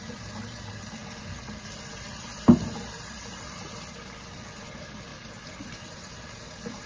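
Kitchen faucet running in a steady stream into a stainless steel sink, with one sharp knock about two and a half seconds in. The water sound cuts off abruptly near the end.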